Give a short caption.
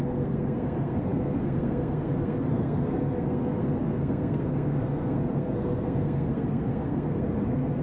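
Steady jet engine and airflow noise inside the cabin of an Airbus A380 powered by Rolls-Royce Trent 900 engines.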